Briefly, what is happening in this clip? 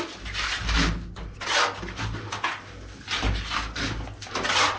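Irregular scraping, rubbing and knocking of a trowel and bucket as wet cement plaster mix is scooped and tipped out onto a wooden board, with footsteps on a gritty floor.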